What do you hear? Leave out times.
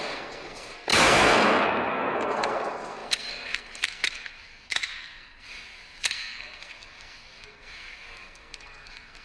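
Rapid semi-automatic 9mm pistol fire from a Glock 17 in several fast strings of shots, with pauses between strings. Each shot rings on through the echo of an indoor range.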